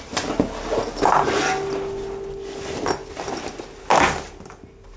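Meinl steel tongue drum handled as it comes out of its padded bag: rustling fabric, and a knock about a second in that sets the steel ringing in one steady note for about a second and a half. A sharper, louder knock follows about four seconds in.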